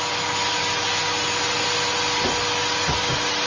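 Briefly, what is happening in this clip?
Electric drill with a long bit boring into a wooden pillar.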